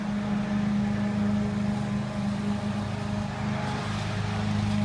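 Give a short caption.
Briggs & Stratton 850 I/C single-cylinder four-stroke engine on a Greenfield push lawn mower running steadily at a constant pitch while cutting grass.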